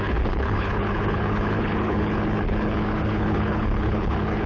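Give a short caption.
A vehicle engine running steadily while driving, a low drone whose pitch drifts slowly up and down with speed.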